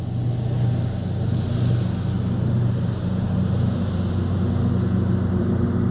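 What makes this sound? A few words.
outboard motor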